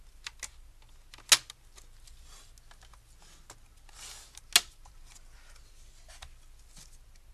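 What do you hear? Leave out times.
Plastic pry tool scraping along the seam of an HP 15-dy2021nr laptop's plastic case.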